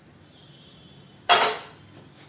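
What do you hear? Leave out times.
Kitchen dishes and utensils knocking and clinking against each other and the counter: a string of separate knocks.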